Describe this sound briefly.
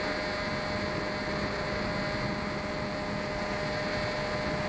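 Electric motor and propeller of a small FPV model plane heard from its onboard camera, with a steady whine over a rush of wind.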